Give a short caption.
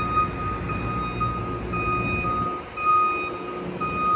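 Boom lift's motion alarm beeping on and off continuously as the lift is driven, a high repeating beep over a background hum.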